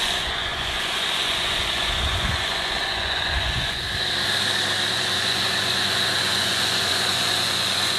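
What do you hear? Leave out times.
Pressure washer running steadily, its motor humming under the constant hiss of a foam cannon spraying snow foam.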